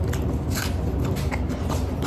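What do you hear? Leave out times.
Eating by hand: moist clicks and smacks of rice and chicken curry being squeezed together and chewed with the mouth open, irregular and fairly quiet.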